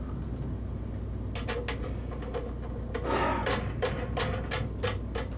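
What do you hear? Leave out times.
Scattered small plastic and metal clicks of hands handling cable leads and plugs on a workbench.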